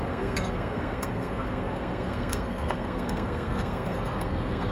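A few small clicks and taps as plastic and metal parts are handled at the motorcycle's wiring terminals, with a sharper click at the start and another near the end, over a low steady hum.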